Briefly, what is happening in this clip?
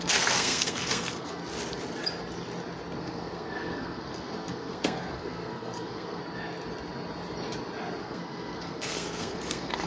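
Hands working electrical wires with pliers: scattered small clicks and snips.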